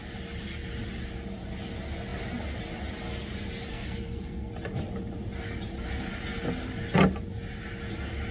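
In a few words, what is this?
compressed air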